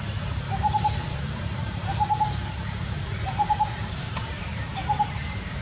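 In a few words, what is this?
bird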